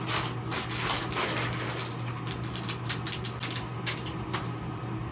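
Crackling and rapid ticking of adhesive tape and its plastic packaging being handled and peeled, with one sharper click about four seconds in, over a steady low hum.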